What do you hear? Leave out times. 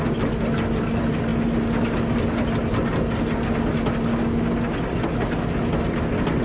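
Skid steer running under load with its Rockhound power rake attachment turning through the soil: a steady engine drone with a constant hum and scattered clatter.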